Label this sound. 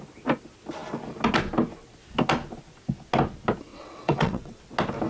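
plastic cover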